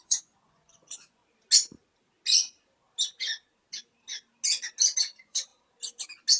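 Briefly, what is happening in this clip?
Rosy-faced lovebirds chirping during mating.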